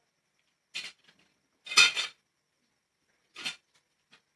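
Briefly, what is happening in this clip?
Kitchen knife peeling a potato: five short scraping cuts through the skin.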